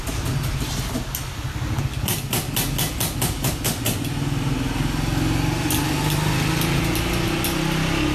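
A motor running steadily with a low hum, with a quick run of about nine sharp clicks, roughly five a second, a couple of seconds in.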